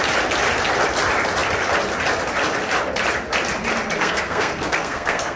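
A large audience applauding, dense clapping that thins out toward the end.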